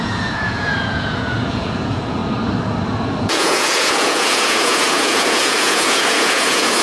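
F-35B jet engine running on a runway, with a whine that falls steadily in pitch. About three and a half seconds in, it gives way abruptly to the much louder, steady rushing jet noise of an F-35B hovering on its downward thrust.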